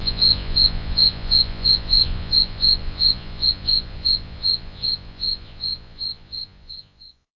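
Insect chirping in an even rhythm, about three short high chirps a second, over a faint low hum; the chirping fades out about a second before the end.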